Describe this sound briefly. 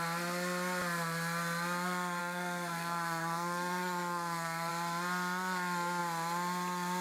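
Chainsaw running steadily at high revs for the whole stretch, its pitch wavering slightly up and down as the load changes.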